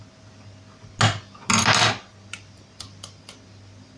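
Small metal pieces knocking and clinking on a tabletop as a thin pure-tin pendant and a small hand file are handled: one sharp knock, then a rough half-second clatter, then a few light clicks.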